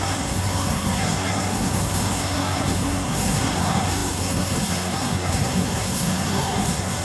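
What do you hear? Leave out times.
Engine-driven brush cutter running steadily while cutting grass.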